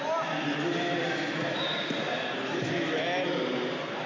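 Background voices of coaches and spectators calling out across a large, echoing gym hall, with a couple of thuds about two and three seconds in.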